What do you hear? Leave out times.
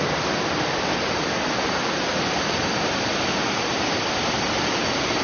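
Steady rush of a waterfall pouring over rocks, which cuts in sharply under the last of a fading acoustic guitar tune.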